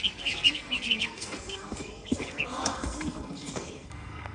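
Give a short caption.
A pen of ducklings peeping.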